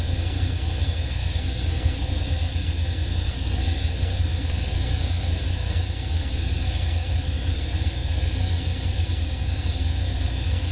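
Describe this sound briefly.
Piper Warrior's four-cylinder piston engine and propeller droning steadily in flight, heard inside the cabin, with a constant hiss over the low hum.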